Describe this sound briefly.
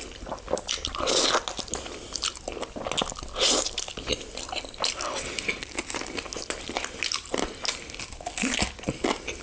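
Close-miked eating sounds of chicken in curry gravy being eaten by hand: irregular chewing, biting and wet mouth smacks as meat is pulled off the bone.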